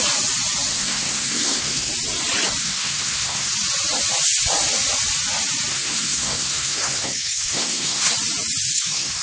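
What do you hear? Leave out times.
Gravity-feed paint spray gun hissing steadily as compressed air atomises paint onto a metal panel.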